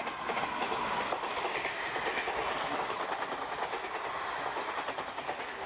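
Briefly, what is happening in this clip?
LHB Duronto Express coaches hauled by a WAP-4 electric locomotive passing at speed.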